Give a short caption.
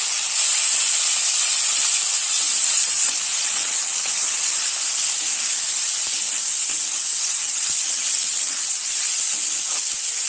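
Chopped onion, potato, tomato and green chillies sizzling in hot oil in a metal kadhai: a steady, loud hiss of frying.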